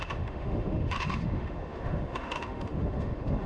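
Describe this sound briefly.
Rumble of a Bird electric scooter's small wheels rolling over rough asphalt, with wind buffeting the microphone and frequent clicks and rattles from the scooter jolting over bumps.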